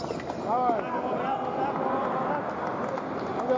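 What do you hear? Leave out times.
Men's foil fencing bout: quick footwork on the piste with short squeaks and many light clicks and taps, among voices in a large hall.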